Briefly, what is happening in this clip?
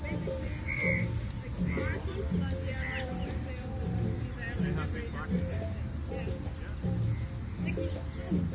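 Steady, high-pitched chorus of insects, a continuous shrill buzz that holds unchanged throughout.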